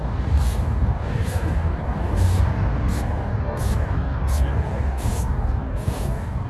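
Stiff broom bristles swishing across concrete patio stones in repeated short strokes, roughly one a second, over a steady low rumble.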